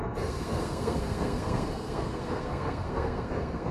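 H0-scale model freight train running past on its track: a steady rolling noise of small wheels on metal rails and the locomotive's motor.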